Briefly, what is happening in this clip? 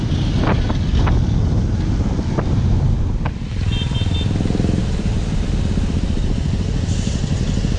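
Ride noise heard from a moving small motorbike: a steady low rumble of engines and tyres on a wet road, changing abruptly a few times.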